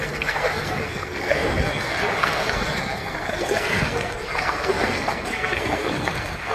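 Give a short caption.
Rubber water boots wading slowly through shin-deep floodwater: water sloshing and swishing around the legs, swelling and easing with each stride.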